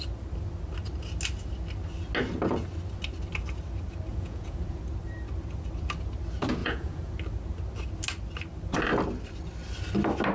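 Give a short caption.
Wooden pine plugs being pried out of a plug-cut board with a screwdriver: scattered light clicks and snaps of wood and metal on wood.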